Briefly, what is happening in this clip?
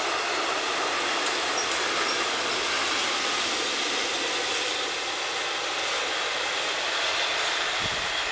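Siemens Vectron electric locomotive's horn sounding a long multi-tone blast.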